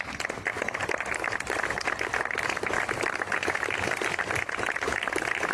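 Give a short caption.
Audience applauding.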